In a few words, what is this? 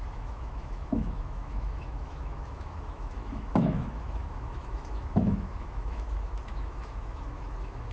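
knock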